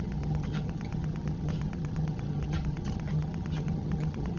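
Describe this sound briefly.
Steady low hum of room tone, with faint, scattered small ticks and scrapes from painting tools being handled.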